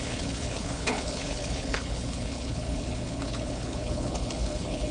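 Turkey bacon strips frying on a Blackstone flat-top griddle: a steady sizzle with a few small pops.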